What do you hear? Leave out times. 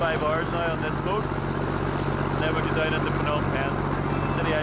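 Passenger boat's engine running at a steady drone under way, with voices talking over it.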